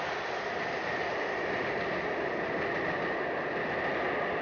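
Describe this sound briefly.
A train running.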